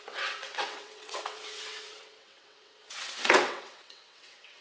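Cardboard and plastic packaging of a boxed pet drinking fountain being handled: small knocks and rustles, then one louder rustle or scrape about three and a half seconds in.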